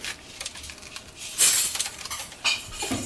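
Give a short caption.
Serrated grapefruit spoon scraping the seeds and stringy pulp out of a halved acorn squash: irregular quick scrapes and clicks, with a few louder knocks.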